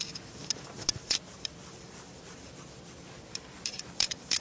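Whiteboard eraser wiping a whiteboard in short strokes, heard as sharp clicks and rubbing: a few strokes about a second in, then a quicker run of them in the last second and a half.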